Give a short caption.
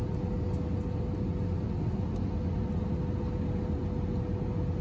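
Steady in-flight cabin noise of an Airbus A321, heard from a window seat over the wing: the drone of its CFM56 engines and rushing air, with a steady hum running through it.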